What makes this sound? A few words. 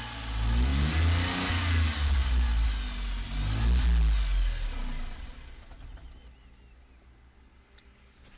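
truck engine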